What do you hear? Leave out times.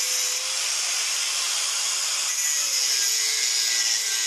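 Angle grinder with an abrasive cut-off disc cutting through a steel car coil spring, throwing sparks.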